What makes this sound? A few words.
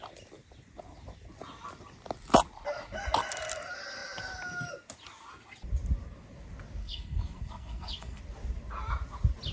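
rooster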